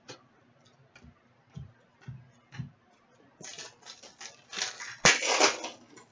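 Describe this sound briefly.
Hockey trading cards being sorted by hand: cards flicked and slid against one another and set down, giving soft irregular clicks and ticks, with a few short rustling swishes. A faint steady hum runs underneath.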